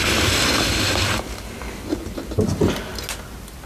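Fingers rubbing and picking at fine trident maple roots and soil matted on a rock: a rustling hiss for about the first second and a half, then softer handling noises with a few light ticks and one sharp click near the end.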